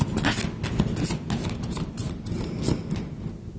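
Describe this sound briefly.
Oracle cards being shuffled and handled.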